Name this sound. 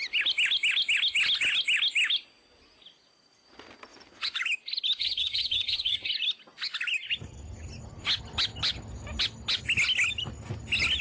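bulbul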